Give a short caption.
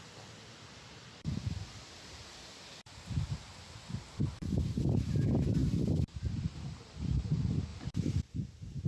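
Outdoor ambience with irregular gusts of wind rumbling on the microphone. The background changes abruptly several times where short clips are cut together.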